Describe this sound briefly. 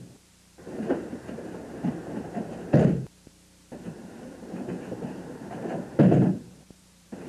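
Aikido partner taking breakfalls on padded dojo mats as he is thrown.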